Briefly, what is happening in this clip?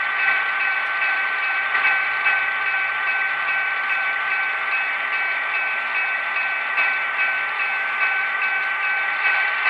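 Walthers P2K SW9/1200 HO-scale switcher's DCC sound decoder playing a diesel engine running steadily through the model's small onboard speaker, giving a thin, tinny drone with a slight regular pulse as the locomotive crawls along at a low speed step.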